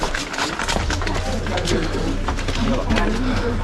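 Footsteps of people walking up a paved path, with indistinct chatter of voices around them. A steady low rumble comes in about half a second in.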